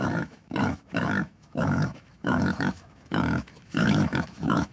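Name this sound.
wild boar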